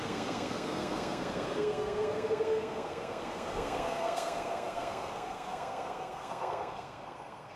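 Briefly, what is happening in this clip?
Stockholm metro train running.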